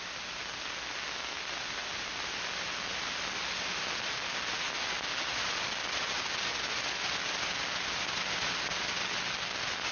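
A steady, even hiss that slowly grows louder, with a few faint clicks and a weak low hum underneath.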